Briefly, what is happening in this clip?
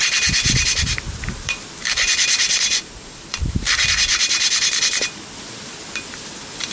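A new valve being hand-lapped into its seat in a GY6 150cc scooter cylinder head: the valve is spun back and forth with grinding compound between the valve face and the seat, making gritty rasping strokes in about seven bursts with short pauses between them. A few soft knocks come as the valve is lifted and set back down, which spreads the silicon carbide compound.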